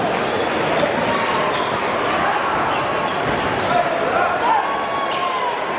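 Fencing shoes squeaking on the piste in a few short squeals, with scattered light clicks, over the steady murmur of voices in a large hall.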